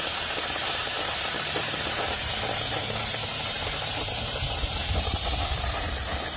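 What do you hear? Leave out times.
Steady gas hiss at the refrigerant hose and service port of an air-conditioning condensing unit.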